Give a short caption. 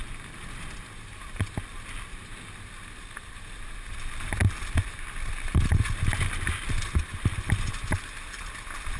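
Mountain bike ridden over a rough dirt and stone track, heard from a camera mounted on the bike or rider. Wind and tyre rumble run steadily under it, with sharp knocks and rattles as the bike hits bumps and stones.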